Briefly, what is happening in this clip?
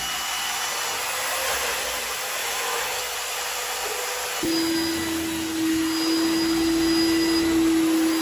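Upholstery-cleaning machines running steadily on a fabric sofa: the motor of a vacuum extraction unit and a handheld rotary scrubbing machine.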